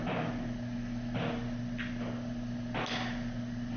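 A few faint, sharp clicks and taps, the sound of a concealer tube and its wand applicator being handled, over a steady low hum.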